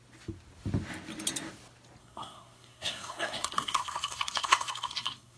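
A paintbrush swished and tapped in a cup of water, a quick run of clinks and splashes lasting a couple of seconds, after a knock and rustle about half a second in.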